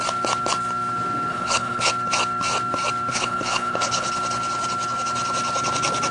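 Gel nail coating being filed down with a cushioned buffing file, in quick short rasping strokes that come in uneven runs. A faint steady high tone runs underneath.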